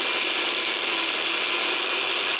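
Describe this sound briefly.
Bench-mounted angle grinder with an abrasive cut-off disc cutting a slot in steel channel, a loud steady grinding screech.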